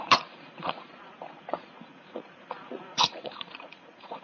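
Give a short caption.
A man eating and drinking: chewing and gulping, with scattered sharp clicks and knocks of a cup and tableware.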